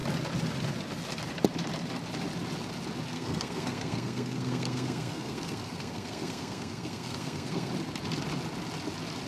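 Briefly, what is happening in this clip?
Steady hiss of rain and tyres on a wet road heard from inside a moving car.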